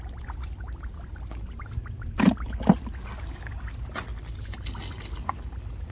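Hands picking snails out of shallow wet mud: small wet squelches and clicks, with two louder wet knocks about two and two and a half seconds in.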